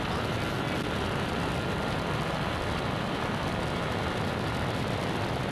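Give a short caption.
Steady wind rush over the microphone while riding a Royal Enfield Continental GT650 flat out at high speed, around 140 km/h. Its 648 cc parallel-twin engine runs at high revs under the wind noise.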